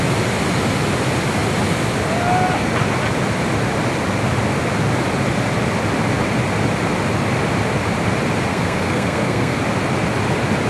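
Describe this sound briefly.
Water pouring over a dam spillway and cascading down a rocky face: a steady, unbroken rush of whitewater.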